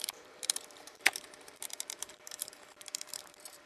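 Light, scattered clicks and ticks of a screwdriver backing small T8 Torx screws out of a plastic radio cover, with one sharper click about a second in.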